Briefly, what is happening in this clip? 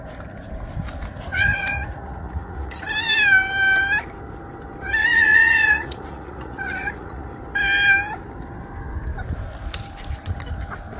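Stray cats meowing for food.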